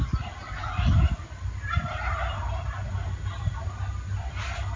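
Domestic fowl calling in a quick, chattering run of calls about a half to two and a half seconds in, over a low rumble.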